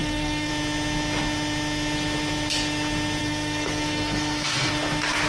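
Steady low electrical mains hum over near silence, with a faint click about two and a half seconds in and two brief faint scrapes near the end.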